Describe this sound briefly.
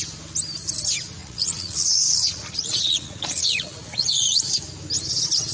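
Baby macaque squealing.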